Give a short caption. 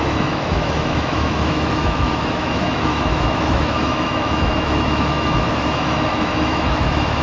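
Steady cabin noise of an Airbus A320 airliner: an even rush of jet engines and airflow with a few constant tones, unchanging throughout.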